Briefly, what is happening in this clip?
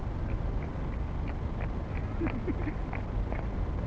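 Steady low rumble of outdoor background noise.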